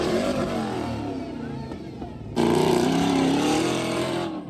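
Off-road 4x4 engines revving hard under full throttle during a steep dirt hill climb, the pitch rising and falling as the throttle is worked. About two and a half seconds in, the sound cuts abruptly to a second vehicle's engine revving, which fades near the end.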